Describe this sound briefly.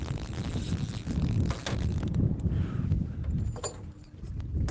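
Spinning reel ticking and clicking as a hooked northern pike is played on a bent rod.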